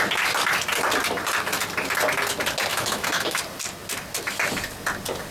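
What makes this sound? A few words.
footsteps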